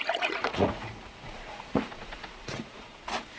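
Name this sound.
water sloshing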